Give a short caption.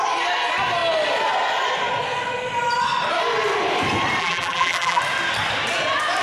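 Basketball being dribbled and bouncing on a gym's hardwood floor during live play, with players and spectators calling and shouting throughout, echoing in the large gym.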